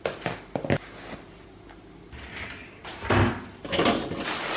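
About four light footsteps on a wooden floor, then keys rattling and turning in a front-door lock and the metal lever handle and latch clicking as the door is unlocked and opened, the sharpest click near the end.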